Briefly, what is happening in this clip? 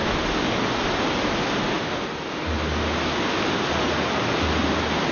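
Mountain creek cascading over rocks in white-water rapids.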